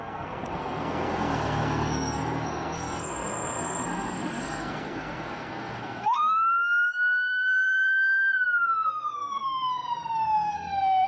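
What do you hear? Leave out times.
Heavy fire-engine engine running and building up as the truck pulls out.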